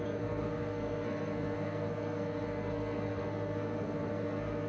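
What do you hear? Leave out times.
Heavy diesel engine running steadily with a deep, even drone, while a vehicle's reversing alarm beeps repeatedly at a high pitch, stopping and starting again several times.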